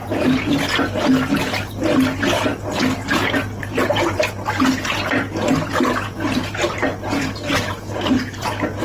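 Thin milk and rice-flour mixture sloshing in a large aluminium pot as it is stirred continuously with a wooden spatula, in quick strokes about two a second. A steady low hum runs underneath.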